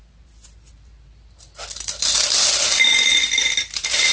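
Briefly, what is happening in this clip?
Crisp, dry-fried instant noodles pouring from a metal pot onto a ceramic plate.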